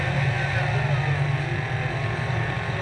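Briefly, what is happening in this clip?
Radio-controlled model truck running, a steady low drone.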